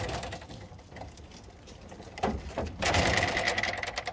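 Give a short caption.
Car unloading off a car-transporter trailer.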